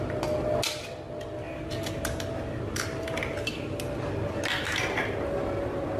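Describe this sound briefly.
Duck eggs being cracked one after another with a kitchen knife, sharp taps and shell cracks at irregular intervals, with shells set down on a ceramic plate. Under it runs a steady hum whose tone slowly falls in pitch.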